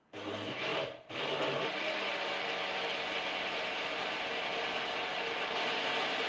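Countertop blender switched on with a click of its dial, blending coconut and water. The motor starts about a third of a second in, cuts out briefly about a second in, then runs loud and steady.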